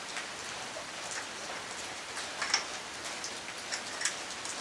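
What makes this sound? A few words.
hammer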